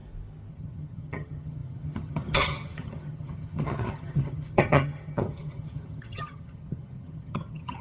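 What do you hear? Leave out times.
Glassware clinking and knocking on a glass-topped table, with a short pour of a drink into a glass, over a steady low hum.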